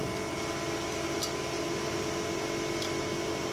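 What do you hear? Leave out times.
Steady machine hum from plastic injection moulding machinery, a drone with a few steady tones.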